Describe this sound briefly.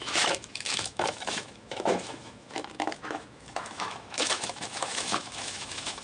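Trading card pack wrappers crinkling and being torn open as the packs are handled, with irregular sharp crackles and snaps.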